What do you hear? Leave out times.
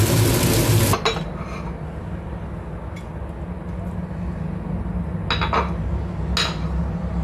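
Floured Spanish mackerel (samchi) steaks sizzling loudly as they pan-fry in a stainless steel frying pan.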